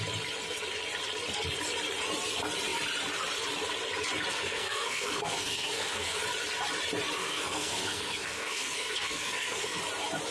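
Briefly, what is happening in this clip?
Chunks of raw meat sizzling in hot ghee in an aluminium pressure cooker.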